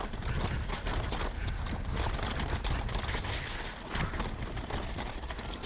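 Wind noise on the camera microphone, with the steady clatter and rattle of a mountain bike rolling fast over rock slabs and loose gravel.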